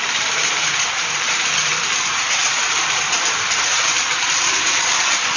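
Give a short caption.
KATO N-gauge model of a JR Kyushu 415 series 100 EMU running over the track: a rapid, fine clicking rattle of its wheels on the rails.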